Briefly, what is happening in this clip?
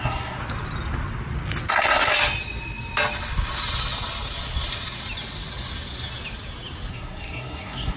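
A 36-inch landscape rake's tines scraping and rattling as it is pushed and pulled through top dressing on a lawn.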